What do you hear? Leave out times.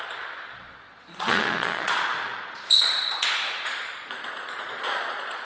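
Table tennis rallies: the celluloid ball clicking off rubber paddles and bouncing on the table, in irregular runs with pauses between points. Each hit leaves a short echo.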